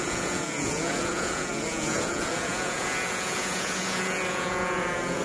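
Drag-racing motorcycle engines revving hard, several at once, their pitches climbing and dropping over one another.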